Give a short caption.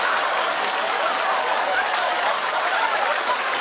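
Studio audience applauding, with some laughter among the clapping.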